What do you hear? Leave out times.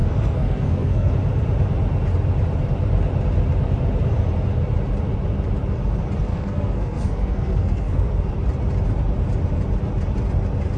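Cab interior of an International semi truck cruising on the road: steady diesel engine drone with tyre and road rumble.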